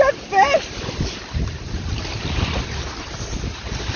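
Wind buffeting the microphone with a low, uneven rumble. A person's voice makes two short sounds in the first second.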